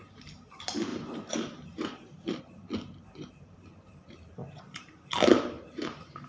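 Close-miked chewing of crunchy food: a run of crisp crunching bites about twice a second, then the loudest crunch about five and a half seconds in.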